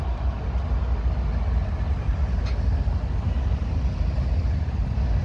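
Freight train passing close by: the second of two CSX diesel locomotives goes past, then the first autorack cars follow on the rails. The sound is steady and heavy in the low end throughout, with one faint tick about two seconds in.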